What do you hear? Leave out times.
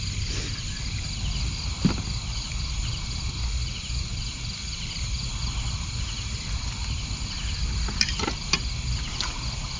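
Steady night chorus of crickets and other insects, shrill and finely pulsing, over a low background rumble.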